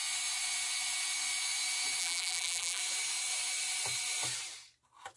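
Cordless electric screwdriver running steadily, backing a mounting screw out of the turntable's motor plate. It stops about four and a half seconds in.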